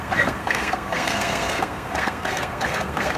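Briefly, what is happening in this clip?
CNC pen plotter's drive motors running in short, stuttering pulses as the pen traces a line.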